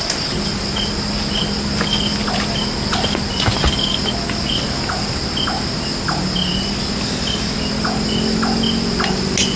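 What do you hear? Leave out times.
Crickets chirping in a steady chorus.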